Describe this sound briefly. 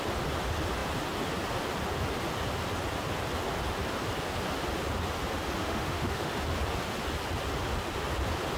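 Kennicott River, a silty glacier-fed river, rushing steadily through whitewater rapids, with an uneven low rumble underneath.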